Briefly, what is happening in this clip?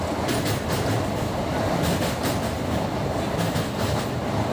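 Passenger train running across a steel truss bridge, heard from inside the coach: a loud steady rumble of wheels on the rails with irregular metallic clacks.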